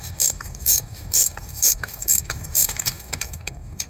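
Hand socket ratchet wrench clicking in short runs, about two strokes a second, as it backs out a transmission housing bolt. Near the end the clicking thins to a few lighter, sparser clicks.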